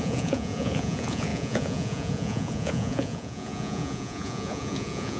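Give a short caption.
Commercial cooking at a gas-fired pot.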